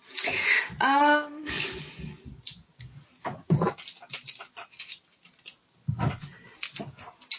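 A short pitched whine about a second in, followed by scattered soft rustles, clicks and a couple of dull thumps, the sounds of someone moving and handling things at a desk.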